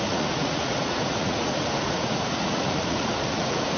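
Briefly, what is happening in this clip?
Small mountain stream cascading over boulders and rock slabs, a loud steady rush of water.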